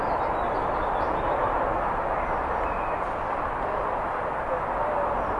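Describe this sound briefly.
Outdoor ambience: a steady, even background noise, with small birds chirping now and then, high and faint above it.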